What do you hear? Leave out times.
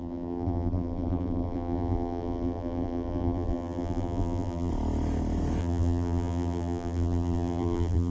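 Dirt bike engine running continuously under changing throttle while riding a rough trail, its pitch rising and falling.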